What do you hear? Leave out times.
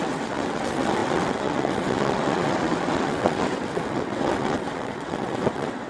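Wind rushing in through an open car window, mixed with tyre and road noise from a car moving at highway speed: a steady rushing noise.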